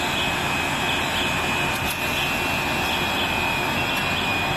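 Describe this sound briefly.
Cast stretch-film production line running: a loud, steady machine noise with a constant high whine.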